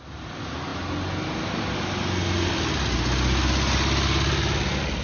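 An old van's engine running as the van pulls away down the street. It fades in after a sudden cut, grows louder to about three and a half seconds in, then eases off.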